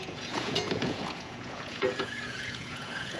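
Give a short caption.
Baitcasting rod and reel being handled and cast from a kayak.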